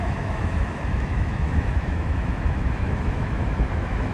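Wind buffeting the microphone outdoors: a steady, fluttering low rumble with a faint hiss above it.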